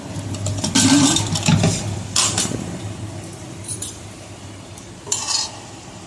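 Metal clatter from an aluminium pressure cooker as its lid is handled, then a steel spoon scrapes and clinks against the pot among boiled chickpeas. There are a few separate clatters: the loudest about a second in, another shortly after two seconds, and a short sharp one near the end.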